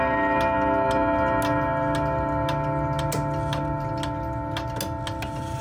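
Girod wall clock's chime rods ringing on and slowly dying away after a chime phrase, over the movement's steady ticking.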